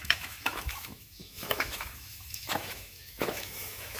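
A sharp click at the very start, then faint scattered footsteps and small knocks on a concrete floor.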